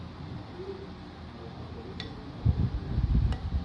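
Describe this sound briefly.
A metal spoon clinking against ceramic bowls and plates in a few short clusters of clinks, while braised fish in coconut sauce is spooned out.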